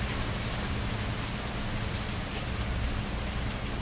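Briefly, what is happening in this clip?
Steady rain falling on wet pavement, with individual drops ticking close by and a low steady hum underneath.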